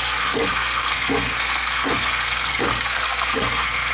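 Espresso machine running while it steams milk in the jug under its steam wand: a steady hiss over a hum, with a regular pulse about every three-quarters of a second, cutting off just at the end.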